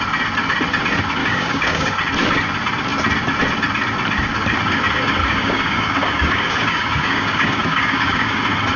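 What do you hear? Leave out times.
Model diesel locomotives' sound-decoder engine sound, played through their small onboard speakers.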